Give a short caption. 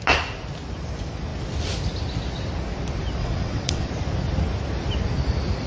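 Hard knocks of a tree trunk being struck.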